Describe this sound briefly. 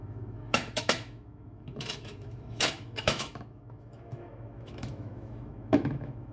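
Spatula knocking and scraping against a frying pan while turning frying potato patties: about ten sharp clacks at uneven intervals, some in quick pairs, over a steady low hum.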